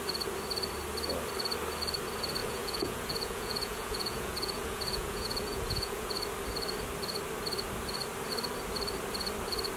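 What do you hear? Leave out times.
Honeybee colony humming steadily around an opened hive during an inspection.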